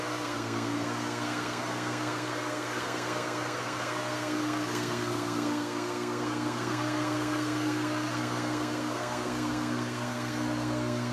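Corded electric lawn mower running steadily as it is pushed across the grass, giving a constant motor hum with blade whir.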